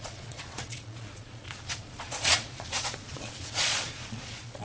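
Hand tools and parts being handled on a concrete garage floor: a few short clatters and scrapes, the loudest about halfway through, over a steady low hum.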